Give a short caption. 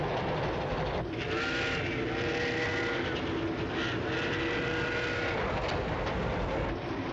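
Steam train running with a steady rumble and wheel clatter, its whistle blowing several long chord-like blasts.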